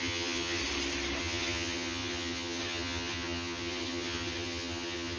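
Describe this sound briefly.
Jaggery-and-wheat batter frying in hot oil on an iron tawa: a steady sizzling hiss, over a steady low electrical hum.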